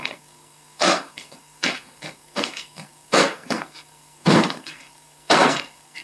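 Play balls thudding on a wooden sports-hall floor and against hands, an irregular thud every half second to a second, some followed by quick smaller bounces.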